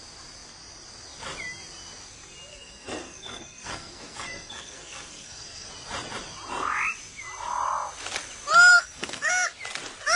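Rainforest ambience with scattered small chirps and clicks, then a bird of paradise starts a series of loud, repeated honking calls about eight and a half seconds in, roughly one every three-quarters of a second.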